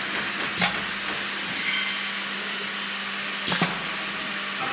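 Waffle sheet baking machine running with a steady hiss and low hum, broken by two sharp metal clanks from its hinged cast baking molds, one about a second in and a double clank about two-thirds of the way through.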